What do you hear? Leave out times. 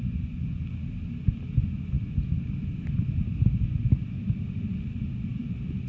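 Muffled low rumble with irregular soft knocks and thumps, typical of a camera's handling noise while filming underwater or against the glass, over a faint steady hiss.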